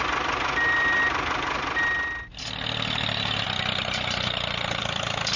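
Vehicle reversing alarm beeping twice over engine noise, then a low, steady engine idle sound from about halfway through.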